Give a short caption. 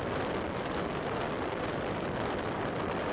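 Steady rushing road and wind noise of a car travelling at highway speed, heard from inside the car, with no change in level throughout.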